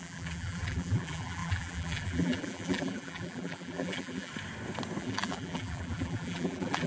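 Farm machinery engine running steadily as a low rumble, with scattered faint clicks over it.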